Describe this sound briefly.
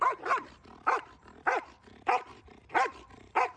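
German shepherd protection dog barking to guard a man.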